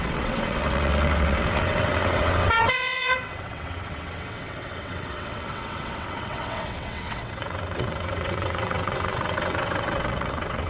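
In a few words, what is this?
vehicle horn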